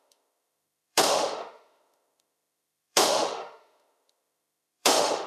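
Three 9mm pistol shots about two seconds apart from a Sig Sauer P320 X-Five firing Winchester Super Suppressed 147-grain full metal jacket rounds. Each shot is a sharp crack that fades out in under a second.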